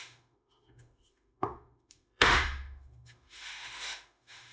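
A mallet strikes a hand punch held on glued layers of holster leather, punching holes at the corners. A sharp knock comes about one and a half seconds in, and a louder one under a second later. Softer scuffing noise follows.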